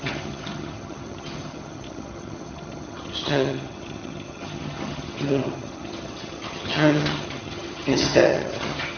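A steady high-pitched whine runs throughout. Over it come a few brief muffled voice sounds and a low thump of bare feet on a hardwood floor about eight and a half seconds in.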